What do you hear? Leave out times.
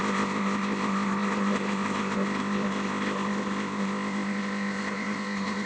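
Electric blender motor switching on, quickly spinning up to speed and running steadily as it blends ice into a creamy drink.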